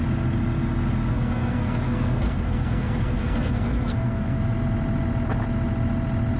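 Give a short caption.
ASV RT-40 compact track loader's diesel engine running steadily, heard from inside its cab.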